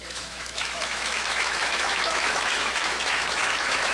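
Audience applause: many hands clapping, swelling about a second in and then holding steady.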